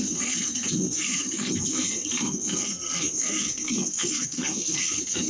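A cow being milked by hand: rhythmic squirts of milk hitting a steel milk can, about three a second, with a steady high-pitched whine underneath.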